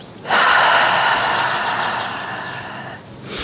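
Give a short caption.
A woman's deep, slow breathing.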